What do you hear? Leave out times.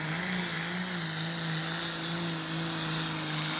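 Turbocharged diesel engines of pulling tractors held at high, steady revs under full load as they drag the weight sled.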